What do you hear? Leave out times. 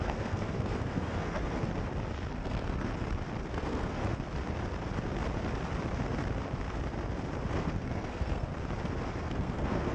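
Steady, heavy wind noise on the microphone of a motorcycle moving at road speed, with the motorcycle and road noise underneath.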